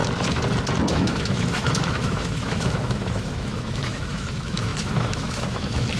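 Wheelbarrow and wagon wheels and footsteps crunching over a dirt and gravel path, a steady crackle of small clicks. There is one louder thump about half a second in.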